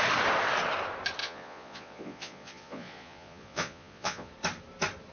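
A shot from a .44 calibre Great Gun percussion double rifle loaded with black powder, right at the start, its report ringing and echoing away over about a second and a half. About seven short, sharp clicks follow over the next few seconds.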